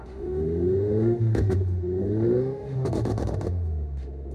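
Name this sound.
car engine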